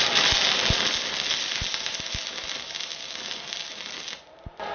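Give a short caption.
Stick (arc) welding on steel: sharp crackling arc strikes.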